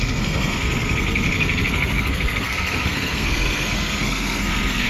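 Steady, loud noisy rumble outdoors, with no clear tone or rhythm.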